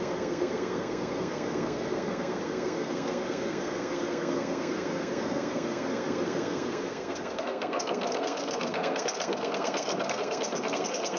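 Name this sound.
wood lathe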